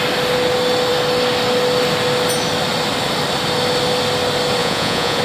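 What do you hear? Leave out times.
Electric drive mechanism of a moving nativity scene running steadily.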